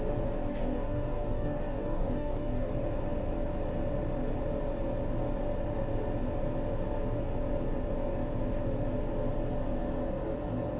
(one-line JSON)
{"title": "DB area, Krefelder Wall, Köln - tubes, flow, drone", "date": "2017-05-10 20:35:00", "description": "somethings which flows in two iron tubes\n(Sony PCM D50, Primo EM172)", "latitude": "50.95", "longitude": "6.95", "altitude": "54", "timezone": "Europe/Berlin"}